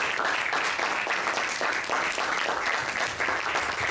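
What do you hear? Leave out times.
Audience applauding.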